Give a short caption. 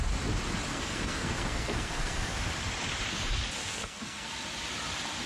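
Permobil F3 power wheelchair driving across deep, wet grass.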